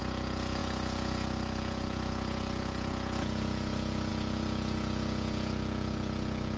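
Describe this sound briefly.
Small boat's engine running loud and steady at a constant speed.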